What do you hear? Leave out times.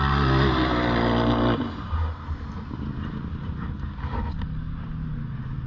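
ATV engine accelerating.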